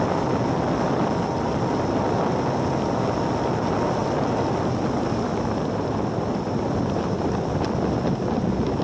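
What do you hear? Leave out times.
S1-class racing powerboat at speed, heard from an onboard camera: heavy wind and water rush over the engine.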